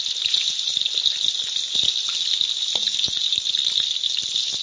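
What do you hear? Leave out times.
Pieces of tofu sizzling as they fry in hot oil, a steady hiss with constant crackling and popping.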